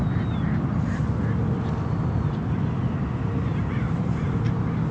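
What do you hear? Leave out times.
Ducks quacking, with short calls scattered throughout over a steady low background rumble.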